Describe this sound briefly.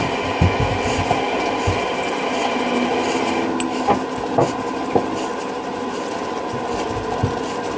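Wool dauber dabbing and rubbing dye onto a leather sheath, a faint scratchy rubbing broken by small taps.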